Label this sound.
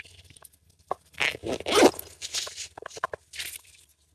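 rustling vegetation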